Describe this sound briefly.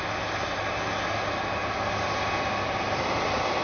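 New Holland T8 tractor's six-cylinder diesel engine running steadily under load while pulling a ripper bedder through the field, growing gradually louder as it comes closer.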